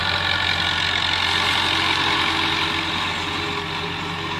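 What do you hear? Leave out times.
Massey Ferguson 165 tractor running steadily while pulling a Kuhn GMD 600 disc mower through hay.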